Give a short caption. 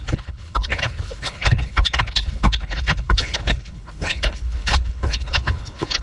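Irregular clicks and metallic knocks of a long-handled socket wrench turning the rusty U-bolt nuts on a Citroën Relay van's rear leaf spring, the nuts coming off fairly easily.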